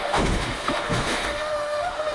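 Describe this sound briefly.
Dash cam sound from a car driving on a wet highway: loud, steady road and wind noise, broken by many sharp knocks and cracks.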